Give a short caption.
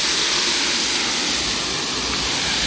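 Water pouring over a low concrete weir into foaming water below.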